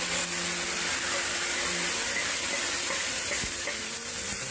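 Wet ground onion, tomato and coconut masala paste hitting hot oil in a frying pan, sizzling loudly and steadily as it is tipped in from a steel mixer jar. A couple of light knocks come about three seconds in.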